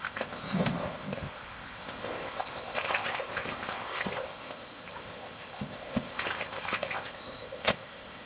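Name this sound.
canoe paddle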